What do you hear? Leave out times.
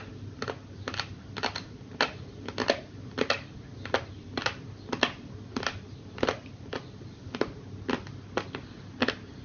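Dry, uncooked spaghetti being crunched and chewed.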